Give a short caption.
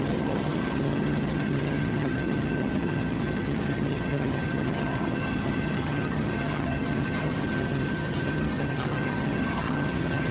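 Union Pacific freight train's covered hopper cars rolling past a grade crossing: a steady rumble and clatter of wheels on rail, with a steady high tone over it.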